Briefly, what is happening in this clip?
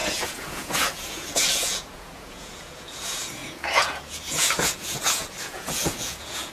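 A Boxer dog's short vocal noises mixed with bedding rustling as it rolls and rubs itself on a bedspread. They come in irregular bursts.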